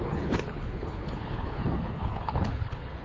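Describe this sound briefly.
Street traffic noise beside a truck, with a steady low rumble of wind on the microphone from riding a bicycle.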